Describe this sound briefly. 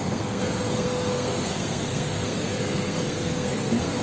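Steady mechanical roar with a constant hum underneath, unchanged throughout: the running cooling and air-handling plant of an indoor snow ski hall.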